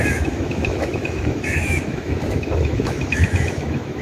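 A crow cawing twice, about a second and a half apart, followed by a run of short high pips, over a low steady outdoor rumble.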